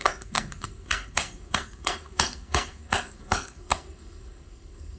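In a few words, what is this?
lock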